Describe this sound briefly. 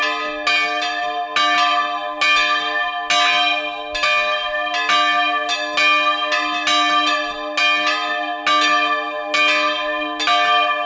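Swinging bronze church bells ringing together as a full peal, heard up close in the belfry. Their clapper strokes overlap in a quick, uneven stream over a steady, sustained ringing hum.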